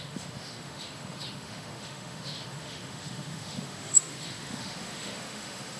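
Idling car engines giving a steady low rumble, with a bird chirping over it in short, quick, falling chirps several times a second that die away near the end. One sharp click with a brief high ping about four seconds in.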